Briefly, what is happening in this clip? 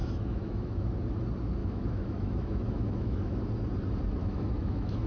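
Steady road and engine noise inside a moving car's cabin.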